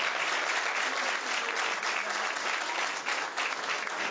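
Applause from a small group of people clapping, dense at first and breaking up into more separate hand claps near the end.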